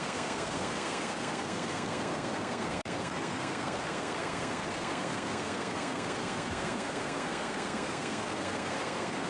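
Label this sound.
river rapid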